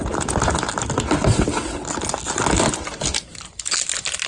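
Cardboard tear-strip door on a toy blind box being pulled open: crinkling and tearing of card and paper. It pauses briefly about three and a half seconds in, then the crinkling starts again.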